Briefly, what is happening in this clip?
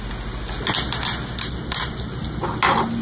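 Plastic Lego bricks clicking and rattling as small pieces are picked out of a bin and pressed together.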